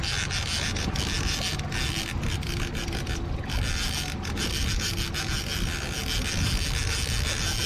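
Wind rushing over the microphone above a steady low rumble from the boat's outboard motor and the water, as the boat trolls.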